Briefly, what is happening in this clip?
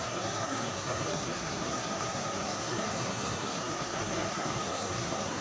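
Fast-flowing floodwater rushing steadily.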